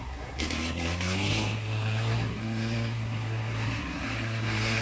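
A heavy off-road truck's engine picks up revs about half a second in, then pulls at steady revs under load as the truck reverses slowly in low range.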